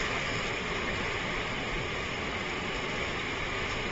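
Steady, faint rushing of whitewater rapids.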